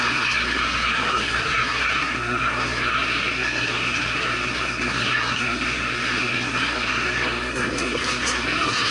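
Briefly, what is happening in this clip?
Charter fishing boat's engine running steadily, a constant low drone with a steady hiss over it and a few faint clicks.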